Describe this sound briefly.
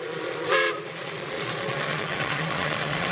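Steam locomotive chime whistles sounding several notes together.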